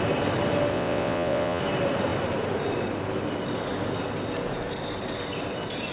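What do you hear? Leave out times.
Passenger train at a station, its running noise slowly growing louder.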